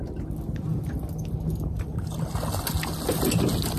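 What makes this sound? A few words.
water splashing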